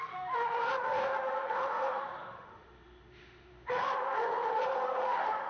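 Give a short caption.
A dog barking and howling loudly in long, drawn-out bouts.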